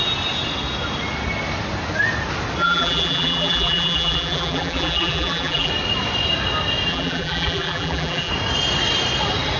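Metro train running through the station, with a steady low rumble and a high, drawn-out wheel squeal that comes in more strongly about two and a half seconds in.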